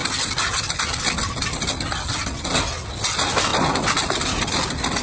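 Double-shaft scrap shredder running under load, its toothed cutter discs crunching and grinding rusty steel bars and plate, with a dense stream of sharp metallic cracks and bangs over the steady machine noise.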